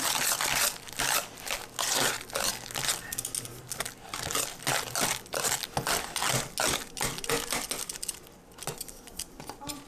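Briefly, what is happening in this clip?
Wire whisk mashing boiled potatoes in a stainless steel bowl: rapid, irregular scraping and clicking of the wires against the steel.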